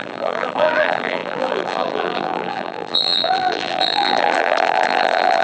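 Referee's whistle blown three times for full time: two short blasts about three seconds in, then a third, longer one. A crowd cheers and its noise swells as the whistle goes, over shouting voices.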